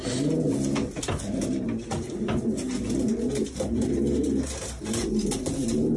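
Several racing pigeons cooing in a loft, their low coos overlapping in repeated phrases, with a few sharp clicks among them.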